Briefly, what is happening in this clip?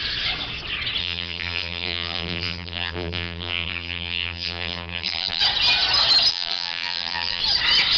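Dense, continuous chattering and calling of many caged budgerigars and canaries.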